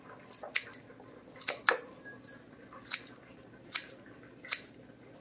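Kitchen scissors snipping a bunch of fresh chives, a crisp snip roughly every second, seven or eight in all. One snip about one and a half seconds in is louder, with a brief ring after it.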